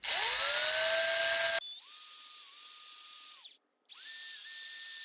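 Cordless drill boring a small pilot hole through a thin wooden part of a model ship. The motor whine rises as it spins up, then holds steady at a higher pitch, stops briefly about three and a half seconds in, and runs again steadily.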